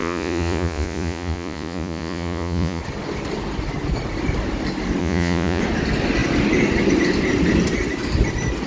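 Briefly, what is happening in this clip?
Road traffic and riding noise heard from a bicycle on a paved sidewalk.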